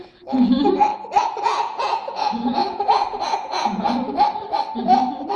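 A toddler laughing hard in quick repeated bursts of belly laughs and giggles, with a brief pause just after the start.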